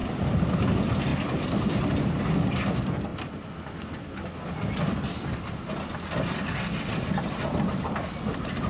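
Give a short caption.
Volvo articulated dump truck tipping a load of blasted rock.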